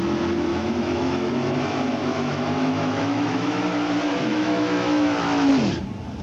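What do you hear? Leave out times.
A Camaro drag car's engine held at high revs through a burnout, the rear tyres spinning and smoking.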